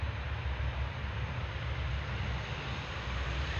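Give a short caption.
Breguet Atlantique 2's twin Rolls-Royce Tyne turboprops at takeoff power during the takeoff roll. The sound grows louder as the aircraft approaches.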